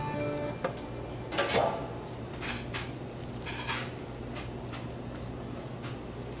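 Gloved hands squishing and kneading wet ground beef in a stainless steel pan: a scattered series of short, wet handling noises and knocks against the pan, the loudest about one and a half seconds in, over a steady low hum.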